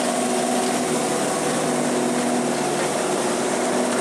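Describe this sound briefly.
Heavy construction machinery's diesel engine running at steady revs, a constant hum.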